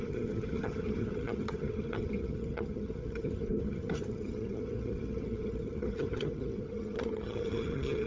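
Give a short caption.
Car cabin noise while driving: a steady engine and road hum with a held tone, and a scattered run of light clicks and knocks.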